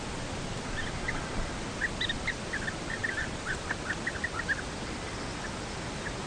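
European bee-eaters calling: a quick run of short, liquid call notes from about half a second in to about four and a half seconds in, over a steady outdoor hiss.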